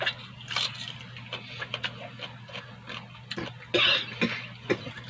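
A man eating close to the microphone, with small mouth clicks as he chews. About three and a half seconds in comes a short cough, the loudest sound, followed by two smaller ones.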